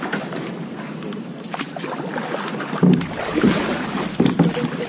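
A small boat being moved along a river: water sloshing around the hull, with several sharp knocks and thuds, the loudest about three seconds in.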